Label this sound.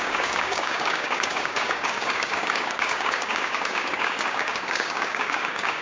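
applause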